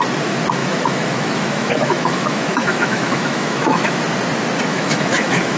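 Scattered light taps and clicks of a stylus on a pen tablet, in small irregular clusters, over a faint steady hiss.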